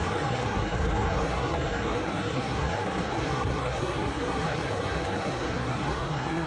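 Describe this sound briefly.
Plasser & Theurer 09-32 CSM track tamping machine running under test.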